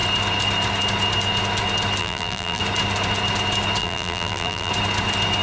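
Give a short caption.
Pillar drill (drill press) running steadily as its twist bit feeds into a flat metal bar held in a vise: a constant motor hum with a steady high whine.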